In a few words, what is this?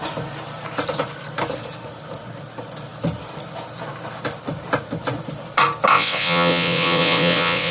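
spin brush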